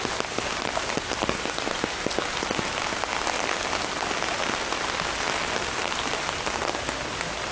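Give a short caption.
Steady rain falling, with many sharp close drop hits scattered through a constant hiss.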